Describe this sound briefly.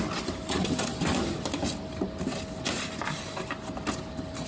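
Comarme GEM X350 automatic random-size case taper running with a steady hum and scattered clicks and knocks.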